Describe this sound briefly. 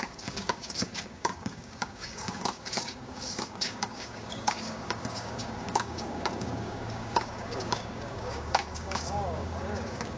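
Handball rally.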